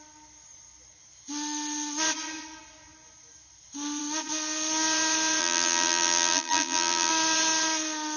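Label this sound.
steam whistle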